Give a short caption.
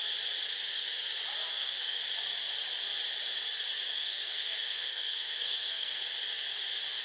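Steady, high-pitched insect chorus, unbroken throughout.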